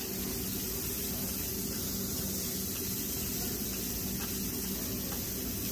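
Steak, salmon and shrimp sizzling on a hot teppanyaki griddle: a loud, steady hiss with a low hum underneath.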